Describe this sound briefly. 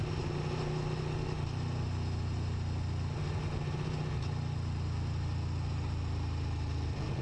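Aprilia Tuono V4 1100 RR's 1077 cc V4 engine pulling under throttle on the move.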